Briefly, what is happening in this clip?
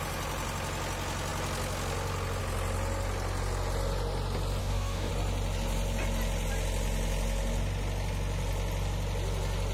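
Diesel engines running steadily: a Hitachi crawler excavator working as it scoops and loads mud, and a Sonalika DI 47 RX tractor idling while its trolley is filled.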